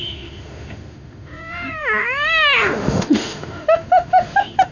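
Domestic cat screeching in a long yowl that rises and falls in pitch several times, about one and a half seconds in. A quick string of short sounds, about five a second, follows near the end.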